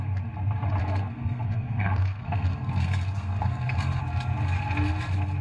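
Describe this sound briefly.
BMW E36 323ti rally car's straight-six engine running hard under load, heard from inside the stripped cabin.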